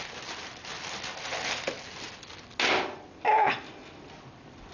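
Small chips of dry ice poured onto a thin layer of hot water in a metal tray, with a crackling, fizzing hiss as they hit the water and two short loud bursts about three seconds in. The sound cuts off suddenly near the end.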